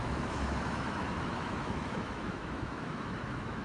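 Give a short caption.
Downtown street traffic: a steady wash of passing cars and road noise.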